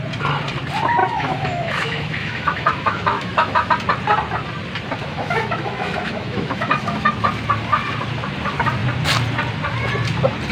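Chickens in a coop clucking: two runs of quick repeated clucks at about five a second, one about two and a half seconds in and another about six and a half seconds in, with a single drawn-out call just over half a second in. A steady low hum runs underneath.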